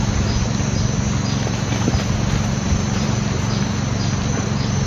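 Insects chirring steadily over a constant low hum.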